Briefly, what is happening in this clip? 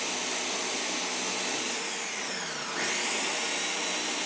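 A 1,000-watt six-blade countertop blender running at high speed, chopping chunks of cucumber, celery and greens with very little water.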